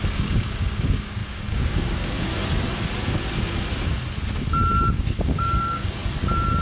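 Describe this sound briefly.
2013 Case 580N backhoe loader's diesel engine running as the machine is driven, with its back-up alarm sounding in three runs of about five evenly spaced beeps.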